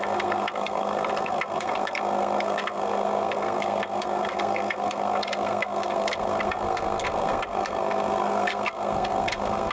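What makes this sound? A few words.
wrench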